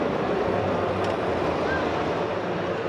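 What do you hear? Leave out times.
Steady mixed din of crowd chatter and radio-controlled scale model trucks running, with a low hum coming and going.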